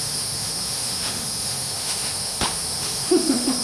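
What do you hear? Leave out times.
Steady chorus of insects, an even high-pitched drone.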